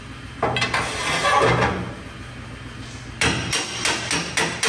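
A steering shaft scraping as it is pushed through the column opening, then a hammer tapping it home onto its coupler: a quick run of about seven sharp metal strikes, three or four a second.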